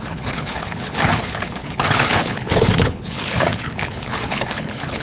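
Parchment paper and aluminium foil crinkling as they are peeled open by hand, in several irregular rustling bursts.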